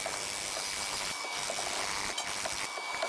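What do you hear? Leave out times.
Hollow-chisel mortising machine running and plunging its square chisel into hardwood: a steady high whine with many irregular knocks and crunches as the chips are cut out.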